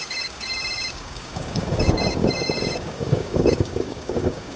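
A telephone ringing with a rapid trill, in two rings of about a second each and a brief blip after. Under the second ring a low rumbling, rain-like noise sets in.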